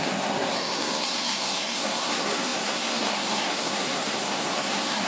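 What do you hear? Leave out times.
Homemade diesel-driven circular saw bench running steadily while ripping a large timber beam lengthwise into boards.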